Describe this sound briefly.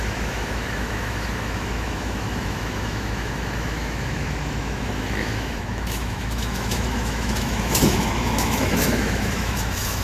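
MTA hybrid-electric transit buses running at a bus stop amid street traffic: a steady low engine drone with traffic noise.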